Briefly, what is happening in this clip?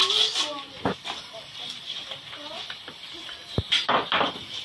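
Light taps and clicks of a steel try square and pencil against a wooden plank as it is marked out.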